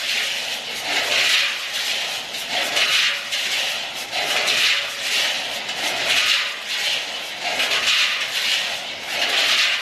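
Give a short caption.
Raw peanuts tumbling and rattling against the inside of a rotating stainless-steel spiral mixing drum: a continuous scraping rush that swells and eases in a rough rhythm as the drum turns.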